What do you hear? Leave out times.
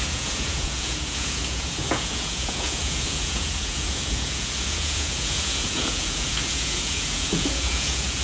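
Raw minced-beef bifteki sizzling on the hot grate of a preheated gas grill as they are laid on one after another, with a few faint taps and a low steady hum underneath.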